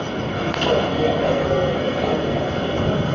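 One sharp crack of a baseball impact about half a second in, over faint chatter of voices in the background.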